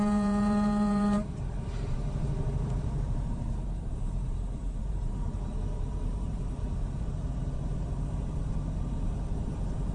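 One horn blast of about two seconds, held on a single steady pitch, just after the start. Under it and after it, the steady low rumble of the truck's engine and road noise inside the cab.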